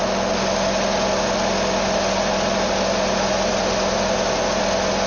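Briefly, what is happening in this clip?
Pontiac 151 cubic-inch Iron Duke inline-four with throttle-body fuel injection idling steadily.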